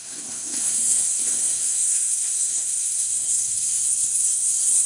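Steady high hiss of a savoury crêpe cooking in a small frying pan on a lit gas burner.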